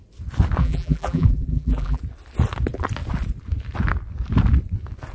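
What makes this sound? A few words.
footsteps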